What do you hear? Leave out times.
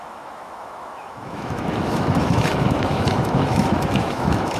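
A faint steady outdoor hiss.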